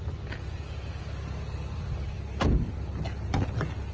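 Jeep Wrangler doors being shut and opened: a loud thump about two and a half seconds in, then a sharper knock and a few latch clicks about a second later, over a steady low rumble.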